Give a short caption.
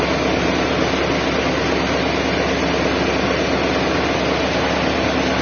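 Sawmill running steadily, its saw cutting through a teak log as the carriage is pushed along.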